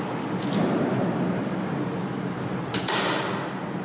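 Feed tray cover of a belt-fed machine gun being shut on a linked ammunition belt: one sharp metallic clack about three seconds in, over a steady hum.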